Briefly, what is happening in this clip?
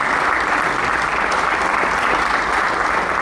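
Applause from a crowd of about a hundred people: many hands clapping in a dense, steady patter with no let-up.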